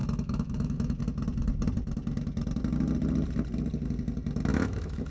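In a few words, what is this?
motorcycle engine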